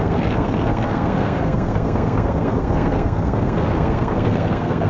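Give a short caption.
49cc Huasheng CVT scooter's single-cylinder engine running steadily while riding, with wind buffeting the handlebar-mounted microphone.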